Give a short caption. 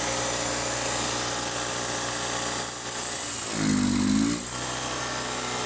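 Honda ES6500 generator's two-cylinder engine running at a steady speed while Seafoam is sprayed into its carburettor to clean out carbon.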